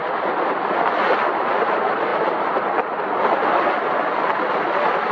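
Steady rushing noise of air and tyres on the road from a moving car, picked up by a camera mounted outside on its roof.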